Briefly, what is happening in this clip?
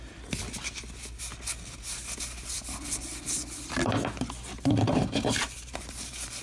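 Baseball cards being thumbed through one by one, the cardstock sliding and flicking against the rest of the stack in a fast, faint rustle.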